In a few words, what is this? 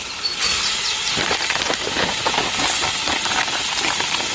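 frying vegetables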